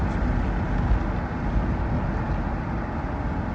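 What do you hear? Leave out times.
Steady road and engine noise of a moving car, heard from inside the car.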